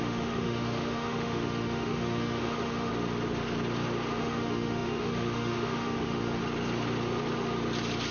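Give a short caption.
The 8 hp Briggs & Stratton engine of a Tomahawk chipper shredder running steadily at a constant pitch, with a few short bursts of rough noise as sticks are fed in and shredded.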